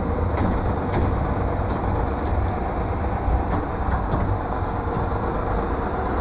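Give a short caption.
Miniature railway carriage rolling along the track: a steady low rumble of the wheels with a few sharp clicks, as at rail joints.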